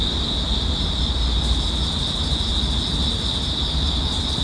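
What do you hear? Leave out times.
Insects trilling: a faint, steady, high-pitched trill that runs without a break.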